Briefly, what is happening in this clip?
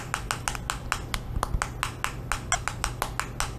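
Fake fingernails on nail rings tapping on a smartphone in a clear case, making sharp clicks.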